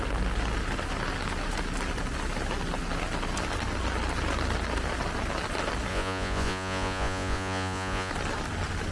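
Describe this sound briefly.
Steady heavy rain pattering on a plastic umbrella held overhead, a dense even patter, with a low rumble that swells and fades underneath.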